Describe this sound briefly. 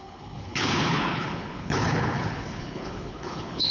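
A volleyball being struck by players' hands and forearms during a rally.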